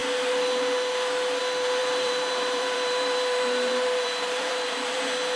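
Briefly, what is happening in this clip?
Small trim router with a half-inch straight bit running at speed, milling cured fiberglass-reinforced epoxy and particle board flush.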